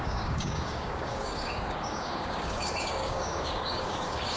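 Birds chirping faintly over steady outdoor background noise, with a brief low bump about half a second in.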